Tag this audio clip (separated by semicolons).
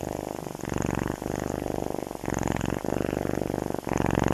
purr; pet; purring; cat